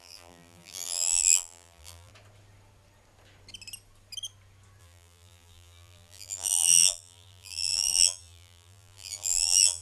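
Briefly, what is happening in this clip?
Spider monkeys calling.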